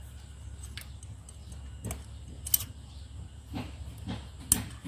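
Brush-cutter engine turned over by hand at its centrifugal clutch: a few sharp metallic clicks, then from about four seconds in a rhythmic puffing of the engine's compression, about two or three puffs a second.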